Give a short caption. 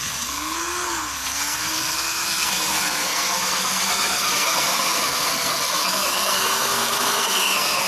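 Electric drill fitted with a hole saw, cutting round holes through a thick slab of tree bark. The motor runs steadily, its pitch wavering up and down as the load changes.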